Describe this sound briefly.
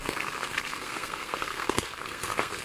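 Rain falling on a tent fly, heard from inside the tent: a steady hiss with irregular sharp ticks of drops striking the fabric.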